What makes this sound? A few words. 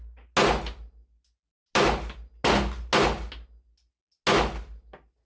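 pistol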